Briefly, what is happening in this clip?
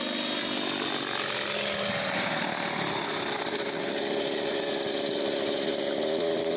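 Radio-controlled helicopter coming down to land.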